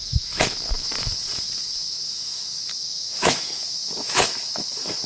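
Paddy being threshed by hand: bundles of rice stalks slapped down hard onto a stone, three sharp strikes, with the first less than half a second in and two more close together past the middle. A steady high-pitched drone of crickets or cicadas runs underneath.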